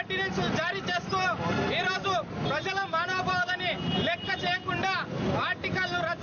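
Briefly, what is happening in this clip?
Only speech: a man talking loudly and continuously, addressing the camera.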